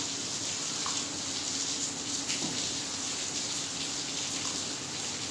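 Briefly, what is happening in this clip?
Heavy rain pouring steadily onto a flooded paved yard and puddles: a continuous hiss with dense, fine drop patter throughout.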